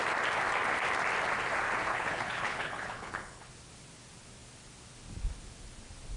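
Audience applauding at the end of a talk, with dense clapping that dies away about three seconds in. A few low bumps follow near the end.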